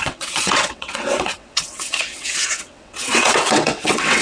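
Sheets of paper and small cardstock pieces being handled: a series of short rustles and light taps, with one sharp snap under a second in and a denser patch of rustling about three seconds in.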